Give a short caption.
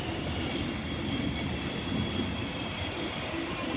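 Melbourne Metro electric suburban train pulling in alongside the platform, growing louder as it comes closer. Its motor whine slowly falls in pitch as it slows, over high-pitched wheel squeal.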